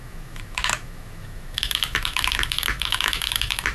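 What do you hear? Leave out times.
Mechanical keyboard typing: a Mikeneko65 with stock Gateron Baby Kangaroo tactile switches on an FR4 plate, with JTK keycaps. A few single presses.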